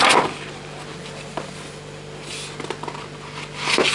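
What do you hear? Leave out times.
Pages of a hardcover journal being flipped by hand, paper rustling and flapping in several short bursts. A faint steady hum from a freezer runs underneath.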